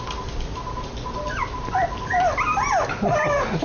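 Miniature Pinscher puppies whimpering and whining: short, high, rising-and-falling cries, several overlapping, that begin about one and a half seconds in and grow louder toward the end.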